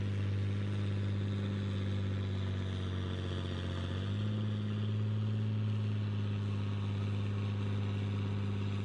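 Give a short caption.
John Deere 4640's six-cylinder turbo diesel running hard at full load, pulling a weight-transfer sled.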